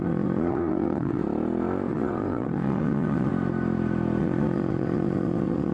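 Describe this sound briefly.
Pit bike engine running as it is ridden.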